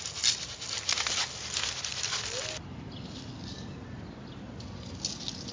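Wildflower seeds shaken out of a paper shaker packet: a dry rustling hiss of many small seeds spilling onto soil, cut off suddenly about two and a half seconds in. Quieter outdoor background follows, with a few faint bird chirps near the end.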